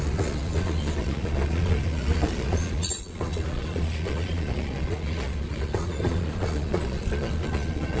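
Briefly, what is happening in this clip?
Freight train cars (covered hoppers and tank cars) rolling past close by.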